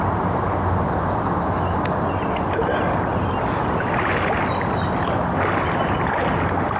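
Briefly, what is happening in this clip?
Shallow floodwater splashing and lapping as something moves through it.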